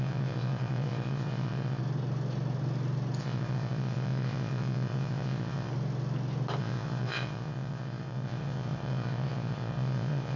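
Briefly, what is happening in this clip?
A steady low hum, with a few faint clicks and taps over it.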